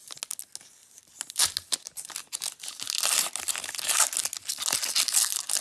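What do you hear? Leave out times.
Foil wrapper of a Panini Contenders Draft Picks trading-card pack being torn open and crinkled. It starts with faint crackles.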